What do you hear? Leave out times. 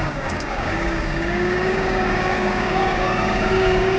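Komatsu WA40 mini wheel loader's diesel engine running under load while pushing snow, heard from inside the cab, with a steady whine.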